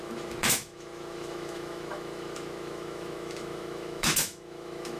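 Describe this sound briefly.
Pneumatic crown stapler firing staples through a steel drywall corner bead: five sharp shots at uneven intervals, with a steady hum running underneath.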